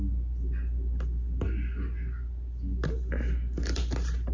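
Tarot cards being handled: scattered light clicks and taps, coming closer together in the last second or so, over a low steady hum.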